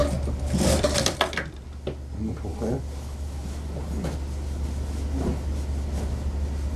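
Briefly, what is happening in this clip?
Computerised industrial single-needle sewing machine stitching a suit sleeve into the armhole in several short runs, over a steady low hum.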